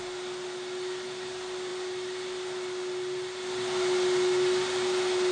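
Vacuum truck suction hose running: a steady hum with a hiss over it. It grows louder and hissier about three and a half seconds in, as the hose draws up sediment from the bottom of the sump chamber.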